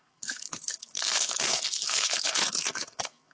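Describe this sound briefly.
A trading-card pack wrapper being torn open and crinkled in the hands.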